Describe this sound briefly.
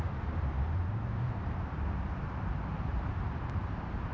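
Road traffic rumbling steadily.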